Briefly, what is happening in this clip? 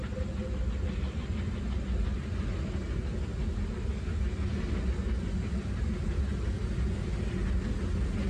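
Narrow-gauge steam locomotive approaching.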